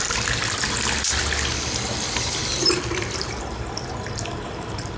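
Water trickling from a washbasin tap, thinning out after about three and a half seconds, with one sharp click about a second in.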